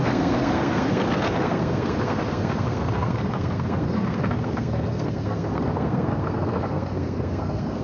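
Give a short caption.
Wind rushing over the microphone of a moving motorcycle, with the engine running steadily underneath.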